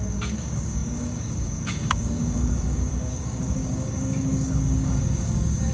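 Crickets chirring steadily in one unbroken high-pitched drone over a low rumble, with a few faint clicks and one sharper click about two seconds in.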